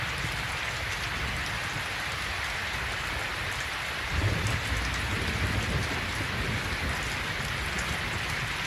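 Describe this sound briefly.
Steady rain falling, with low rumbles of thunder swelling a few times.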